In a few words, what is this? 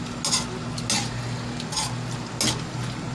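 spatula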